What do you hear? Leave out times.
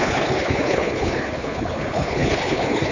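Small ocean waves breaking and washing up a sandy shore in a steady rush, with wind buffeting the microphone.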